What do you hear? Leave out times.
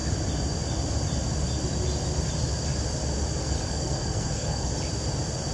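A steady, high-pitched chorus of insects trilling without a break, over a low rumble.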